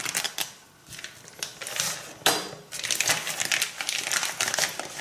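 Clear plastic bag of raw meat crinkling and rustling as it is handled, in several irregular bursts of crackle.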